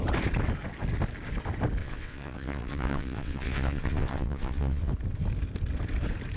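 Wind buffeting the microphone of a camera on a mountain bike descending a dirt trail, with tyre roar and frequent clicks and knocks from the bike rattling over the ground.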